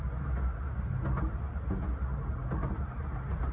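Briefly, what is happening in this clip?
A 15-inch gauge miniature railway carriage running along the track, heard from inside its rear compartment: a steady low rumble with frequent sharp clicks and knocks from the wheels on the rails.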